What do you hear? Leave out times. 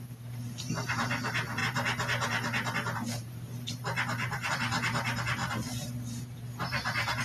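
A coin scratching the coating off a scratch-off lottery ticket in quick, rapid strokes, in four short bouts with brief pauses between them.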